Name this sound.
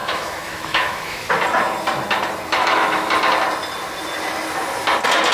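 metal gate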